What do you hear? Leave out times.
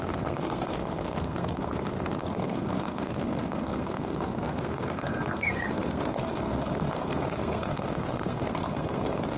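Steady rain falling on shallow river water and mud: a constant hiss sprinkled with sharp drop ticks.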